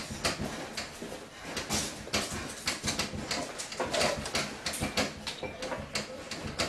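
Dense, irregular clattering and knocking of objects being moved and handled in a room.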